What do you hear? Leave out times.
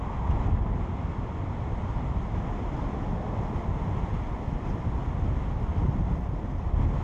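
Wind buffeting the microphone of a camera on a moving bicycle: a steady, loud, low rush of noise.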